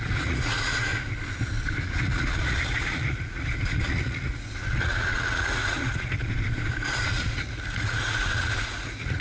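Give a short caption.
Skis turning on groomed snow.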